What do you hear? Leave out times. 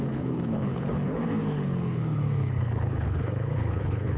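Sport motorcycle engine at track speed from an onboard camera.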